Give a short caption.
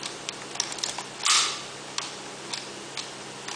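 Canon Canonet QL17 G-III rangefinder camera being worked by hand without film.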